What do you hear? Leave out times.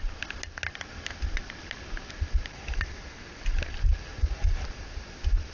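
Heavy rain falling.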